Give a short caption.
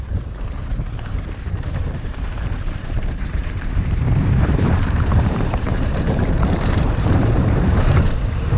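Wind buffeting a helmet-mounted camera microphone and mountain-bike tyres running over loose dirt on a fast downhill descent, with frequent knocks and rattles from the bike over bumps.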